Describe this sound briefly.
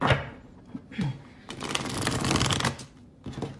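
A deck of Illuminated Earth Oracle cards being riffle-shuffled by hand. There are several bursts of the cards flicking and rattling as they interleave, with short pauses between.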